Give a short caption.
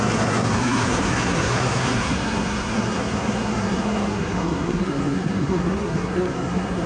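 Boat engine running under way across calm water.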